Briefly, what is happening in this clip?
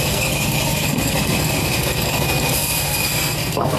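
Home-built bandsaw sawmill running steadily with a constant machine drone, sawing dry acacia timber.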